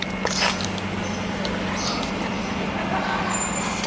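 A cat eating dry cat food, a few short crunches in the first second, over a steady low hum.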